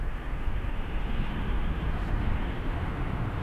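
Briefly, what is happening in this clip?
SEPECAT Jaguar's twin Rolls-Royce Turbomeca Adour turbofans on final approach with gear down: a steady low jet rumble.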